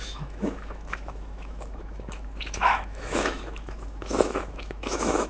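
Close-up eating sounds: wet biting, sucking and chewing of sauce-soaked food, with several louder slurps from about two and a half seconds in.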